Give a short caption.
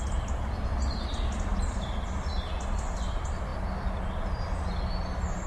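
Countryside ambience: many small birds chirping and singing throughout, over a steady low background rumble.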